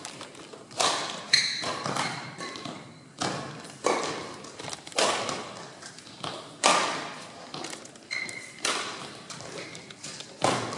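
Badminton rally: rackets striking the shuttlecock back and forth, sharp hits about every second, mixed with players' footfalls on the court. Short squeaks come between some of the hits.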